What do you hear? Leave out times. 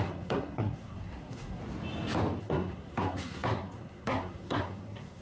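Butcher's cleaver chopping mutton on a wooden block: a dozen or more sharp chops in uneven runs.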